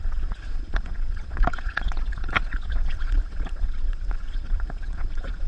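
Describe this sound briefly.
A swimming dog's paddling stirring water into irregular splashing and sloshing, picked up by a camera in a waterproof case strapped to the dog's back.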